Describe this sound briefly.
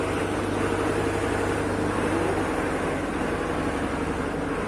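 Excavator's diesel engine running steadily.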